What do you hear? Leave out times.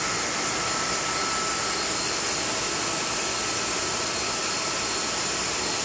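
Refrigeration compressor-room machinery running steadily: a loud, even mechanical noise with a constant high-pitched whine.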